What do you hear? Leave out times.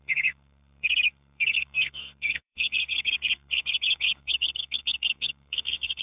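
A small songbird singing: short phrases of rapid chirps and trills, repeating with brief pauses, over a faint steady low hum.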